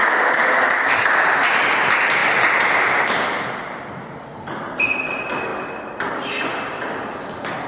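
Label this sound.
table tennis ball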